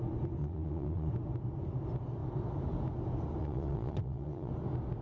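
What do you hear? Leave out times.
Steady road and tyre rumble with engine hum heard from inside a car cruising at highway speed.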